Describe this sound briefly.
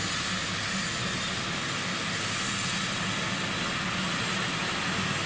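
DRF air-rescue helicopter running on the ground with its rotor turning before liftoff: a steady turbine whine over rotor and engine noise.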